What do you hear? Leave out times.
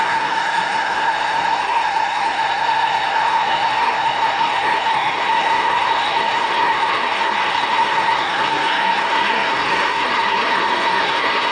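Four Soloviev D-30KU rear-mounted turbofan engines of an Ilyushin Il-62M running at taxi power after landing.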